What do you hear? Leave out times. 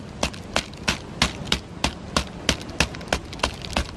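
Metal meat tenderizer mallet pounding beef slices through a plastic bag on a wooden stump: a plastic bag crinkles first.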